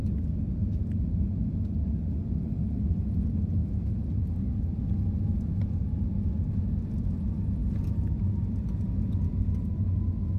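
Airbus A380-800 take-off roll heard from inside the economy cabin: a loud, deep, steady rumble of the engines at take-off power and the aircraft rolling down the runway. From about halfway through, a faint whine rises slowly in pitch as the aircraft gathers speed.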